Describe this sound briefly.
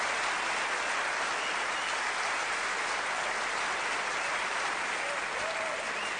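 Theatre audience applauding, steady and loud.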